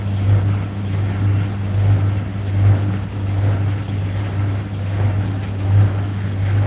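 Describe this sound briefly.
Hotpoint NSWR843C front-loading washing machine tumbling a load: a steady motor hum with water and laundry sloshing in the turning drum, swelling and easing in a regular rhythm.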